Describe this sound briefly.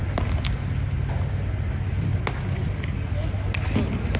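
Outdoor baseball fielding drill: several sharp cracks of a baseball striking bat and glove.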